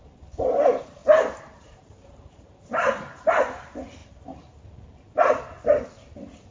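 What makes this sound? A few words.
dog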